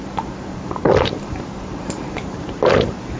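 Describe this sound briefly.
A person gulping fizzy cola straight from a plastic bottle without stopping.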